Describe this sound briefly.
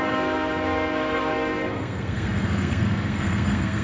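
Several Union Pacific diesel-electric freight locomotives passing at close range, their engines a steady deep rumble.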